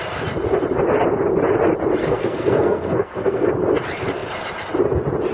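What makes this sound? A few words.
outboard motor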